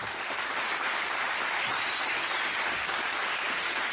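Audience applauding: many hands clapping at once in a steady wash.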